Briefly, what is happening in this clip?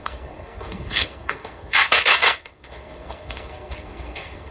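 A small paring knife scraping and prying at the lid of a tin coin bank, working open a stiff lid. Faint scratching runs through.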